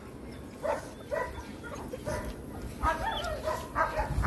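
German shepherd puppies yipping: a string of about ten short, high-pitched yips, some wavering, coming closer together in the second half.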